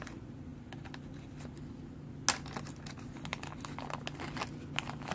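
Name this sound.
plastic bag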